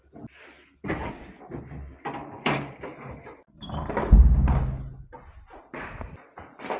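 A wooden room door being handled: the handle turned, the door opened and pulled shut with a heavy thud about four seconds in. Clothes rustle and clatter around it as the bundle is carried out.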